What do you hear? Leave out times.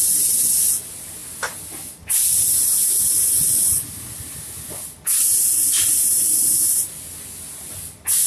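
Automatic spray gun of a cabinet-door painting machine spraying the finish coat.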